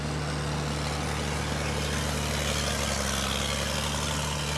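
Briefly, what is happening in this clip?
Diesel engine of a tracked rice combine harvester running hard while the machine works through deep paddy mud.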